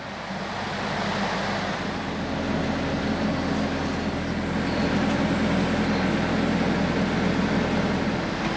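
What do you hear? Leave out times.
Diesel engines of a John Deere compact track loader and a Bobcat mini excavator running and working, the engine note shifting several times.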